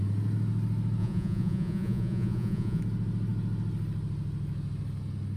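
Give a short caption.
2005 GMC Sierra 1500 pickup's engine pulling hard under load as the truck tows a loaded gooseneck trailer, driven through its front wheels only.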